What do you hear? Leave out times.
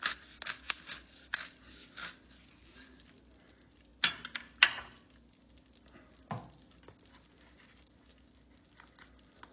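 Hand-twisted pepper mill grinding black pepper.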